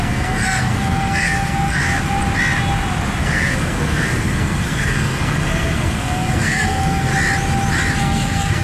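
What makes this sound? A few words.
crow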